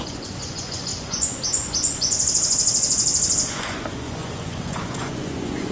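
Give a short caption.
A small songbird singing up in the trees: a run of thin, high notes stepping up in pitch.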